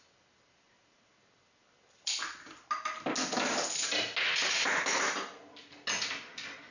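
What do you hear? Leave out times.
Parts of a homemade Rube Goldberg machine clattering: a fast run of small hard knocks and clicks, like marbles and dominoes tumbling on wood. It comes in two long bursts.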